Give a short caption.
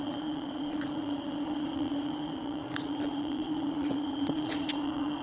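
Steady outdoor night ambience: a constant low hum with a fainter steady high-pitched drone above it, and a few soft clicks.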